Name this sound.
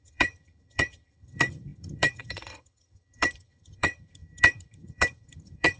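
hammer on anvil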